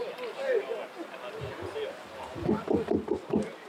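A handheld microphone being handled at the lectern: a quick run of about six loud, dull thumps picked up through the mic, starting about two and a half seconds in, over low murmuring chatter.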